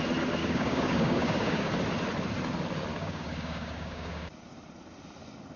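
Military helicopter running loud and close, its rotor giving a steady rapid chop over the turbine noise, fading a little as it moves off. About four seconds in, the sound cuts off sharply to a quieter steady rushing hiss.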